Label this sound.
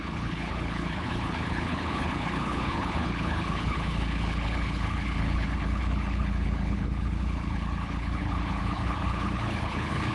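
motorcycle engine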